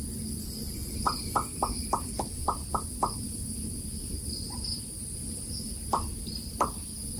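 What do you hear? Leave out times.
Forest insect chorus, a steady high buzz.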